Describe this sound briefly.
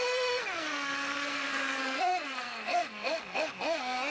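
Traxxas T-Maxx's 2.5R two-stroke nitro engine, heard from on board the truck.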